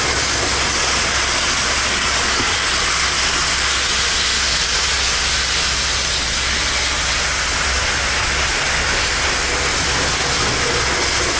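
OO gauge model InterCity APT-P train running at speed around the layout's track: a steady hissing rush of wheels and motor on the rails.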